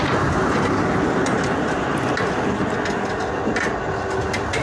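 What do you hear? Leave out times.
Electric scaffold hoist winching a sheet of OSB board up the scaffold: a steady motor hum with scattered clicks and knocks.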